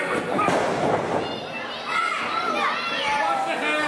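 Wrestling crowd shouting and calling out in a large hall. About half a second in comes a short burst of noise, a thud and shout, as the wrestlers hit the ring mat.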